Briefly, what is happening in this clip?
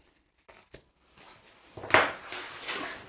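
Handling of a loaded nylon backpack with a folding foam sleeping mat strapped to its side: a few light clicks and rustles of straps and fabric, a pause.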